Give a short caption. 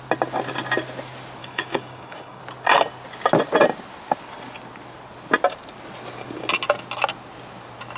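Cast-iron sandwich iron being closed over a sandwich and latched on a wooden table: a series of metallic clanks, clicks and knocks.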